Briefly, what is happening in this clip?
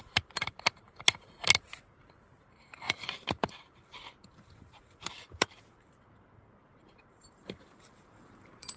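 Scattered sharp metallic clicks and clatter from a track gauge and tools being handled on miniature railroad rail and wooden ties.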